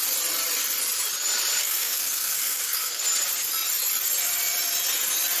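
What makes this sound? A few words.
angle grinder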